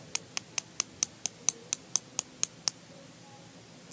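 A run of about thirteen sharp, evenly spaced clicks, roughly four a second, stopping about three seconds in.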